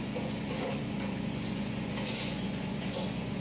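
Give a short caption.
A few light metal knocks and scrapes as a thin sheet-metal cylinder is shifted by hand inside a steel drum stove body, over a steady low hum.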